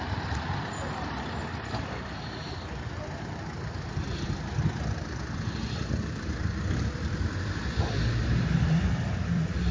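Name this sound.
traffic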